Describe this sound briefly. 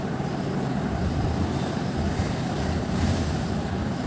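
Steady low background rumble that holds at an even level throughout, with no distinct events.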